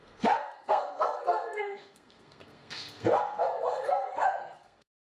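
A dog barking and yipping in short bursts, in several clusters, with the sound cutting off abruptly near the end.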